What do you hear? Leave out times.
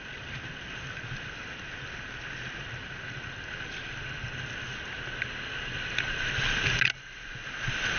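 Whitewater rushing steadily around a whitewater kayak as it is paddled down a rapid.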